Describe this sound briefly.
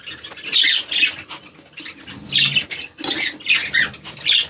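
Cockatiels chirping and calling, a scatter of short calls, several of them quick rising whistles, with brief gaps between bursts. Short rustles and knocks occur now and then among the calls.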